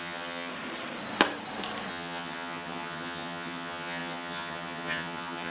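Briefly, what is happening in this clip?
A few sharp clicks and taps of hand tools, a tape measure and pen handled on a wooden board, over a steady low hum.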